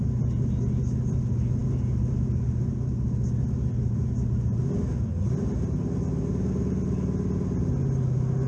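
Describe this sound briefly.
Race car engine heard from inside the cockpit of a two-seat dirt car.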